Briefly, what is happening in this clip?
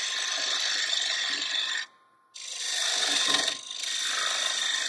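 A turning gouge cutting into a small block of wood spinning on a lathe, deepening a hollow.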